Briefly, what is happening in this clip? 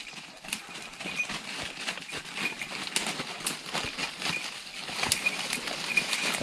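Footsteps crunching and rustling through woodland undergrowth, with many small crackles and snaps, and a short high ringing tone that repeats at uneven intervals for most of the time.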